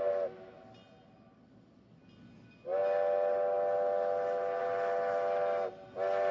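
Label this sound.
steam whistle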